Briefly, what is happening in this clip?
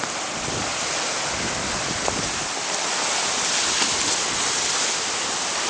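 Ocean surf washing and breaking around rocks along the shoreline, a steady rush of water.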